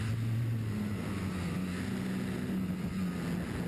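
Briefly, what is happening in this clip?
FPV quadcopter's motors and propellers, close up on its onboard camera, running continuously with a hum whose pitch shifts up and down as the throttle changes.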